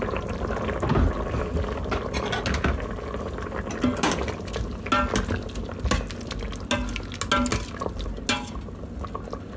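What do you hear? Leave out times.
Hot oil tempering spluttering and popping in a small stainless steel pan.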